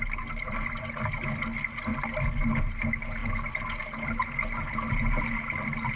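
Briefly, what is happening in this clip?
Water rushing along the hull of a Solo sailing dinghy under sail, with wind on the microphone.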